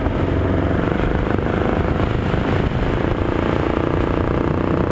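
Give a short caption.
Rental go-kart engine heard from the driver's seat.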